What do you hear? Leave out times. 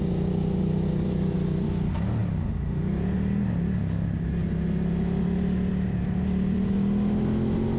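Ducati Diavel's L-twin engine under way.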